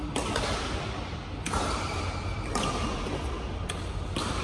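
Badminton rackets striking a shuttlecock in a doubles rally: a series of sharp hits, about one a second, echoing in a large sports hall.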